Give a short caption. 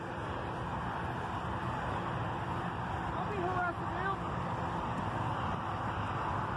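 Steady road traffic noise from cars passing on a nearby road.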